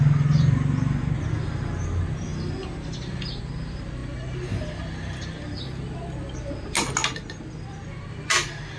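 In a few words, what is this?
soldering gun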